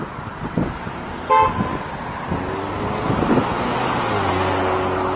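Distant city traffic with one short, loud vehicle horn toot about one and a half seconds in. In the second half a steady low-pitched hum sets in and grows a little louder.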